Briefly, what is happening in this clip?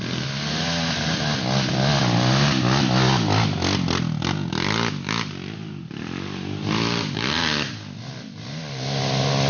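Off-road dirt bike engines revving hard, pitch rising and falling again and again as the bikes labour up a muddy, slippery climb. The sound breaks off and jumps abruptly a few times as it switches from one bike to another.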